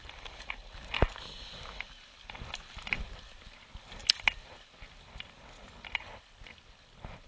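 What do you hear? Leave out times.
Kayak paddle strokes.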